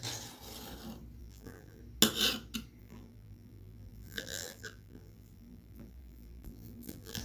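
Knife cutting raw snapper fillet into cubes on a ceramic tile: a few short scrapes of the blade on the tile, the loudest a sharp tap about two seconds in.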